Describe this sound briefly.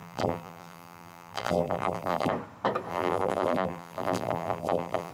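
Handling sounds of metal parts: clicks, knocks and rattles as a cordless angle grinder and a length of metal tubing are picked up and positioned for cutting.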